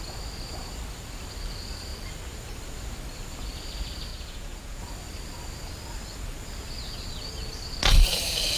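A slingshot firing a fishing arrow: one sharp snap of the released bands about eight seconds in, followed by about a second of hissing as the arrow flies off. Before the shot it is quiet.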